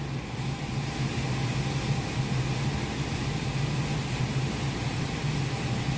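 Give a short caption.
Liebert (Vertiv) precision air-conditioning unit running: a steady mechanical hum of its fans and compressor, with a low drone that wavers in strength.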